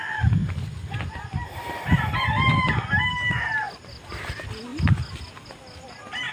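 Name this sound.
rooster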